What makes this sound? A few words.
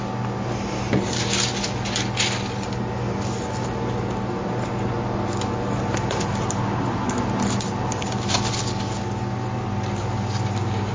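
foil sheet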